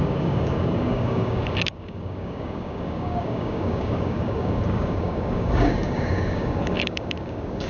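Onboard running noise of a Keikyu New 1000 series electric train: a steady rumble of wheels on rail, with the level dropping suddenly a little over one and a half seconds in. Near the end, short stepped tones from the Toshiba IGBT-VVVF inverter come in as the train nears the station.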